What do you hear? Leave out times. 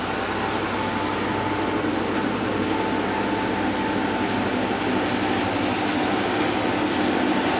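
Autorack freight cars rolling past on the rails.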